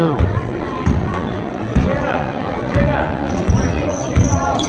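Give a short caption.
A basketball bouncing on a hardwood gym floor during play, the strikes repeating throughout, with voices shouting in the gym.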